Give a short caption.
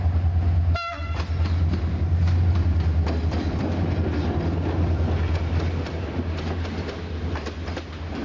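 Diesel-electric locomotive approaching and passing close, its engine rumbling louder as it nears, with three horn blasts.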